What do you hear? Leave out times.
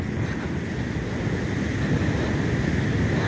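Wind buffeting the microphone over the steady rush of ocean surf breaking on the beach, a dense, gusting low rumble.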